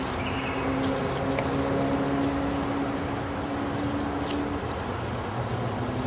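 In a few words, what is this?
insect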